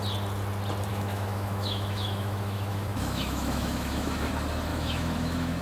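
A steady low hum with a higher overtone, which shifts to a lower, rougher hum about two and a half seconds in. Over it, a small bird gives short high chirps every second or so against a background hiss.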